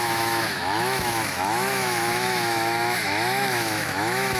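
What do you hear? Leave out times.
Backpack brush cutter's 42cc two-stroke engine running at high revs while its nylon line cuts thick grass.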